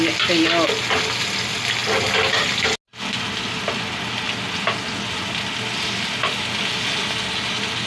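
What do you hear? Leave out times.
Tuyo (dried salted fish) sizzling steadily as it fries in hot oil in a rectangular pan, with scattered sharp clicks as a slotted spatula turns the fish.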